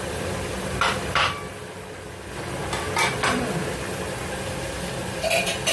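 Cooking utensil knocking and clinking against a cooking pan: two sharp knocks about a second in, two more around three seconds, then a quick run of clinks near the end.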